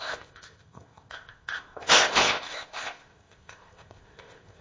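A cordless power driver runs in short spurts, the longest about two seconds in, backing out the bolts that hold sheet-metal pieces on top of a small engine. Faint metallic clicks follow.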